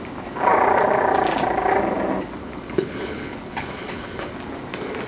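A 3.5-week-old miniature schnauzer puppy growls once, a rough, pulsing sound lasting about two seconds, starting just under half a second in. Faint scuffling and small clicks from the puppies moving about follow.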